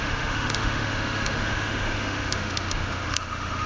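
Yamaha Lander 250's single-cylinder four-stroke engine running steadily at low revs on the move, heard from the rider's helmet, over a rush of wind and wet-road noise with a few light, sharp ticks.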